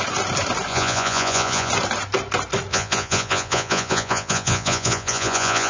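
Wire balloon whisk beating egg yolks, sugar and oil in a stainless steel bowl, the wires scraping and clicking against the metal. In the middle stretch the strokes turn into a fast, even clicking, about six or seven a second.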